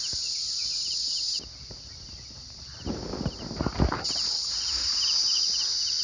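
Steady high drone of insects with a rapid pulsing chirp, which cuts out abruptly for a couple of seconds. During that gap comes a quick run of thumps, loudest about four seconds in.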